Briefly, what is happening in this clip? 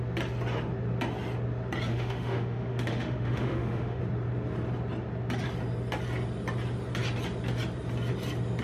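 Steel spatula scraping and tapping on a steel rolled-ice-cream pan, clearing off leftover frozen ice cream, with many sharp clicks and scrapes over a steady low hum.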